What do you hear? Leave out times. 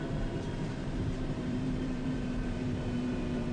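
1998 New Flyer C40LF bus with a Cummins C Gas Plus engine modified to burn a hydrogen–natural gas blend, heard from inside the passenger cabin. It runs steadily with a high whine.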